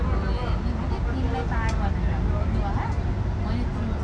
Soundscapes > Urban
AMB-BusInterior,Engine,Walla-Pokhara,Nepal-16Jul2025-0944H
Interior sound of a long distance bus on a highway road in Nepal. Recorded with iPhone 14 Pro internal microphone.